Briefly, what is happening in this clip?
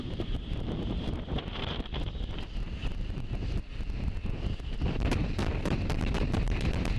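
Historic train running along the track, heard from an open carriage window with heavy wind buffeting on the microphone.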